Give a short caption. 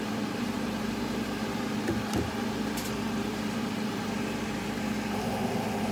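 A steady low mechanical hum, like a fan or appliance running.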